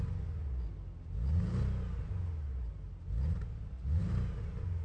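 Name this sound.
car exhaust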